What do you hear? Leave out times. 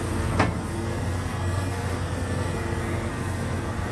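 Hitachi Zaxis 670 hydraulic excavator's diesel engine and hydraulics running steadily as it digs and swings loads, a loud low drone with a steady hum.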